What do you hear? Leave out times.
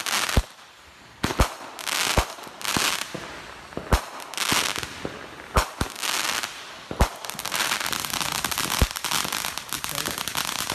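Consumer fireworks going off.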